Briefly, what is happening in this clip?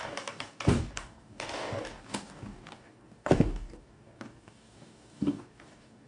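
Cardboard shipping case being opened and unpacked: tape and cardboard tearing and scraping.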